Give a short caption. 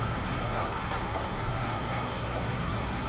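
Tea being poured from a porcelain gaiwan into a glass pitcher.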